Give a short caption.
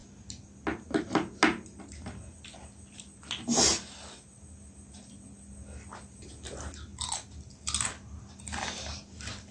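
Eating sounds: instant noodles being chewed and slurped, with scattered clicks of chopsticks and a fork against plates.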